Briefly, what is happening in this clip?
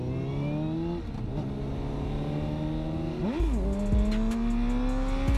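Sport motorcycle engine accelerating hard through the gears.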